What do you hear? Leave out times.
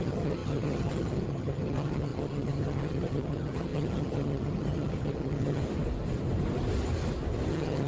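R62A New York City subway train starting to move along the track.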